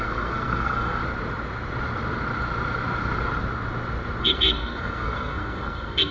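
Motorcycle running steadily at road speed, with a vehicle horn giving two quick toots about four and a half seconds in and two more near the end.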